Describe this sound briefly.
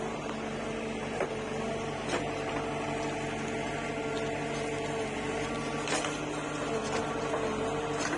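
Bull backhoe loader's diesel engine running under load with a steady hydraulic whine as the rear bucket digs soil and dumps it into a trolley.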